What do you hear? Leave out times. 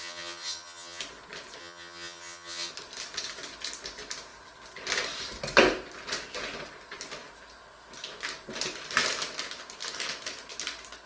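Plastic bag of frozen vegetables crinkling and crackling in irregular bursts as it is handled and cut open with scissors.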